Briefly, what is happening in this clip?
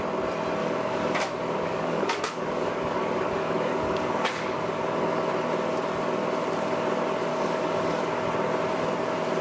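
Electric bench motor running steadily with a humming tone, spinning a cloth buffing wheel, while a hand-turned ebonite pen part is pressed against it and rubs on the wheel as it is polished.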